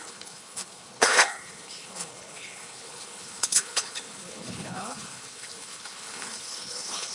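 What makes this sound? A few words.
honey bee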